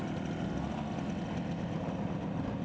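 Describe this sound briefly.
Historic motorcycle engine idling steadily.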